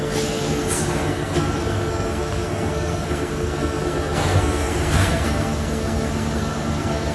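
CNC vertical machining center running: a steady mechanical hum with a faint whine from about one and a half seconds in to about seven, and a few short hissing bursts about half a second in and again around four and a half seconds in.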